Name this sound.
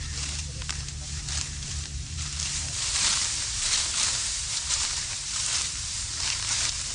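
wheat stalks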